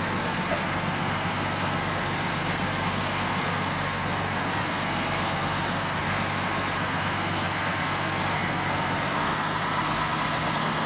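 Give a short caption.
A fire engine running steadily while its pump feeds a hose, with the hiss of the hose stream spraying onto a burning pickup truck.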